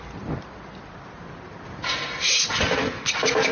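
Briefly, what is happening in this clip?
Marten trapped in a wire-mesh box trap, hissing and chattering in short bursts of rapid clicks.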